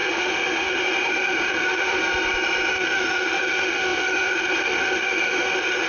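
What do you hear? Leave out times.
Battery-powered toy train's small motor and gearbox whirring steadily as it runs.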